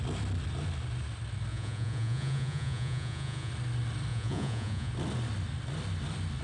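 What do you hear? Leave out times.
Ducati 900 SS i.e. air-cooled 904 cc desmo L-twin running on a stand through a Termignoni carbon silencer. It idles with a steady beat, and the revs swell up and fall back several times as the throttle is blipped.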